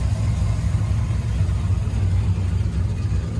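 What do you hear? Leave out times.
Ford 302 V8 crate engine with a four-barrel Edelbrock carburettor idling steadily through long-tube headers and dual exhaust, a low, even rumble.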